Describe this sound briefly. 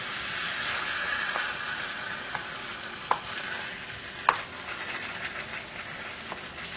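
Chicken, broccoli and yellow pepper sizzling in a hot wok as a wooden spoon stirs and scrapes them.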